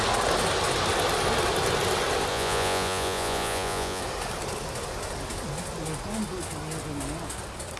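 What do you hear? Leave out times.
Gauge 1 live-steam model train, an Aster Schools 4-4-0 hauling coaches, running on garden track with its wheels clicking over the rail joints.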